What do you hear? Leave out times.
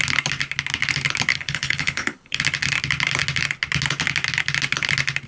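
Steady fast typing on a FancyTech Origin 65A mechanical keyboard with Geon Black switches lubed with Krytox 205g2, a gasket-mounted POM plate, foam dampening and ABS keycaps: a dense run of keystroke clacks broken by brief pauses.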